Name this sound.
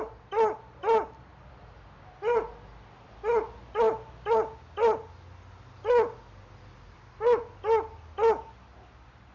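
dog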